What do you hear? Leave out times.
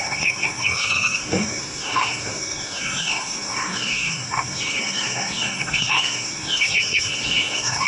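Young chicks peeping: a long run of short, high cheeps, one after another, over a steady high hiss.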